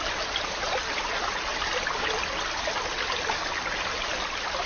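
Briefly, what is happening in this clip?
Stream water running steadily, a continuous even rush made of many small trickles and splashes.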